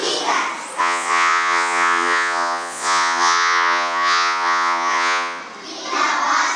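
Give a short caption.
A speech choir of young children reciting together in unison, loud and close to shouting in places, in short chanted phrases with brief pauses between them.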